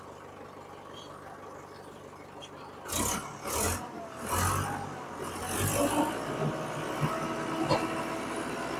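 Case International 585 tractor's diesel engine running just after starting, with a steady low idle, then several louder surges about a third of the way in as it is revved and set moving.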